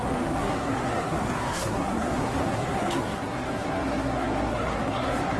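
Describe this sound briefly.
Steady in-flight cabin noise of a Boeing 767 airliner, with indistinct voices under it.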